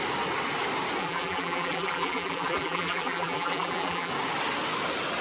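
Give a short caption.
Mountain creek rushing and churning over boulders in whitewater rapids.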